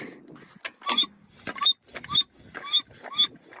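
A child's voice making a string of short, high, squeaky noises, about two a second, made on purpose to see whether the creature dislikes the sound.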